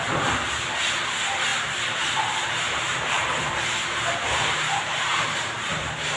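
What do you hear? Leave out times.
Continuous hand scrubbing on a glass shower screen, a steady rasping rub of strokes going back and forth.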